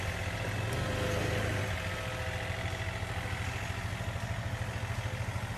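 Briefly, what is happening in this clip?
John Deere tractor engine running steadily.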